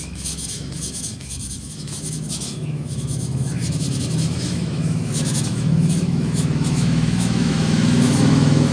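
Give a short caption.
Pencil sketching on paper: repeated short scratchy strokes.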